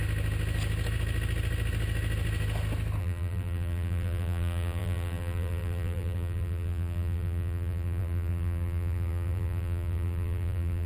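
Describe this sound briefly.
Honda CB750's air-cooled inline-four idling steadily on the stationary bike.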